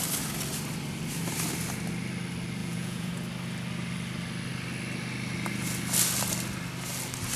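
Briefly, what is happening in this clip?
Footsteps crunching and rustling in dry grass and pine straw, in a few short bursts, over a steady low hum.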